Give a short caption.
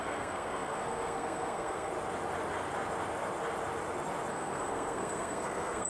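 Pillar drilling machine running steadily.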